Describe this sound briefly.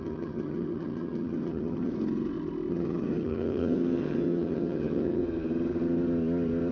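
KTM two-stroke dirt bike engine running under changing throttle while riding a rough dirt trail, its pitch rising and falling as the rider rolls on and off the gas.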